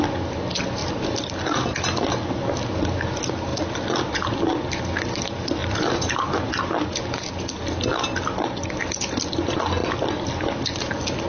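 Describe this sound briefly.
Close-miked eating of small raw shellfish: irregular sharp clicks of shells tapping the ceramic dish and being pried apart by hand, mixed with wet chewing.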